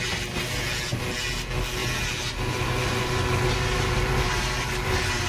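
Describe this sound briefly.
Woodworking power machinery running, a steady hum under a loud hiss of wood being sawn, the hiss dipping briefly at short, fairly regular gaps.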